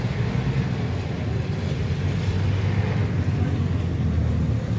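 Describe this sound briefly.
Motorcycle traffic passing on a wet, flooded street.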